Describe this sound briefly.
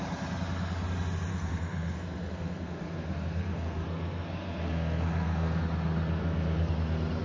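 Diesel train engine droning steadily as railcars move through the station.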